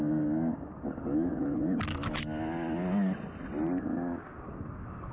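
Off-road race machine's engine heard from the rider's helmet, revving up and falling back over and over as the throttle is worked along a wooded trail. A quick cluster of sharp clatters comes about halfway through.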